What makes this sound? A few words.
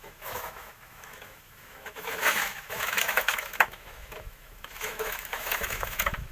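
shovelling sand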